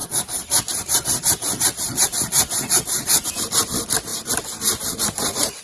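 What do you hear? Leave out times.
Hand pruning saw cutting through a fallen tree limb.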